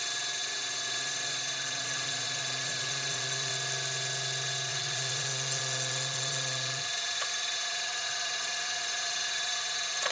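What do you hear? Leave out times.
Small metal lathe running with a steady motor whine while it turns a threaded brass part.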